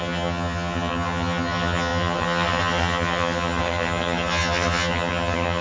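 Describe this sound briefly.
Safari jeep engine idling steadily.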